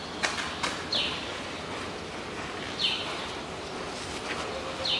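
A small bird chirping: a short, falling call repeated about every two seconds over a steady background hiss, with two sharp clicks within the first second.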